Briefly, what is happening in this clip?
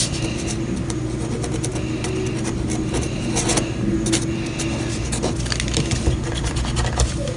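Pencil scratching faintly on paper in runs of quick, short shading strokes.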